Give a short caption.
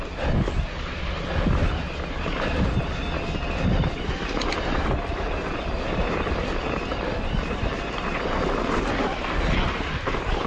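Electric mountain bike riding a rocky dirt trail: tyres rumbling and crunching over stones, with frequent short knocks and rattles from the bike over bumps, under steady wind buffeting on the microphone.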